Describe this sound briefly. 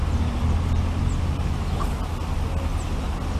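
Low, steady wind rumble on the microphone, with a few faint, short bird chirps above it.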